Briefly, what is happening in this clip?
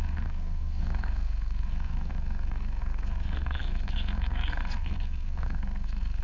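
Steady wind rumble buffeting the microphone on a small boat in open, choppy water.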